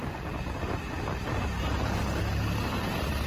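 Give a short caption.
Road traffic: vehicle engines running.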